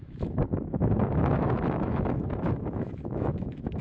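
Wind buffeting the microphone outdoors, swelling into a stronger gust about a second in and easing near the end, with short knocks scattered through it.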